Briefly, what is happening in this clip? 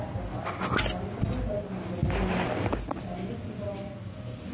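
Sharp clicks and taps from a small metal putty tin being opened and handled.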